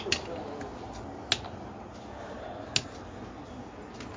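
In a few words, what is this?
clicks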